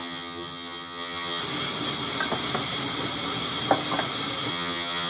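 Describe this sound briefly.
Sawmill band saw cutting through a red mahogany slab: a steady, high whining hiss of the blade in the wood.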